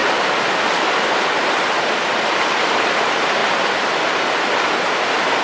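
Steady rush of flowing water, even and unbroken.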